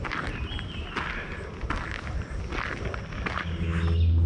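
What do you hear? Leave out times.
Footsteps crunching along a gravel trail.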